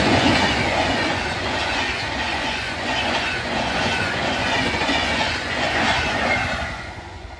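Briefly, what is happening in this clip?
Durgiana Express at speed.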